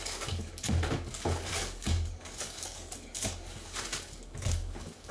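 Cardboard trading-card hobby boxes handled close to the microphone: several sharp knocks and taps of cardboard on the table, with light rustling between them.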